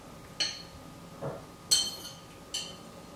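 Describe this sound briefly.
Metal fork clinking against a plate while cutting into and picking up baked omelette: four sharp clinks with a short ringing, the first the loudest.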